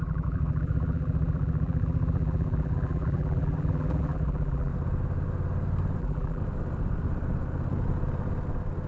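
Honda Rebel 1100's parallel-twin engine pulling away from a standstill and accelerating, heard from the rider's position. The engine note changes about three and a half seconds in, and wind noise grows as speed builds.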